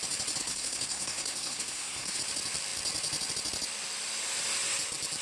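Hand-held angle grinder's disc scoring the hardened steel of a Yamaha 15 hp outboard's short shaft at the clutch dog, where the cross-pin ring sits, to roughen it for glue. The grinding comes in quick pulses, about four or five a second, as the disc is pressed and eased against the metal.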